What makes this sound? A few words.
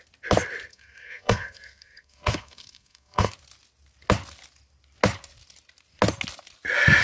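digging tool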